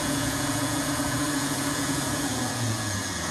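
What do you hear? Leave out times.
Coil winding machine spindle running at speed, winding enamelled copper wire onto a cooler pump coil bobbin with a steady motor whine.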